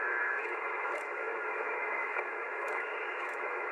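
AOR AR-8600 communications receiver in lower-sideband mode being tuned up through about 3.8 MHz, giving steady shortwave band noise and static through its narrow audio filter. A brief whistle sounds about half a second in.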